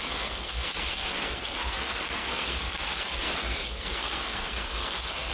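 Leafy branches rustling continuously as they are gathered and handled by hand, with a low wind rumble on the microphone.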